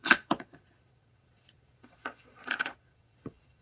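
A jar lid being pulled off, two sharp clicks close together, followed by a short rustle of handling and a single light tap near the end.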